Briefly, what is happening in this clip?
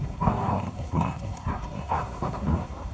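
Dogs panting and scuffling in dry grass as they pull on a tug rope in play.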